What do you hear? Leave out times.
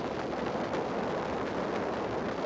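Steady wind rush over the microphone of a Suzuki SV650 motorcycle cruising at speed, with the 645 cc V-twin's running and road noise mixed in beneath.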